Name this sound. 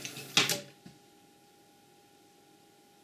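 geared motor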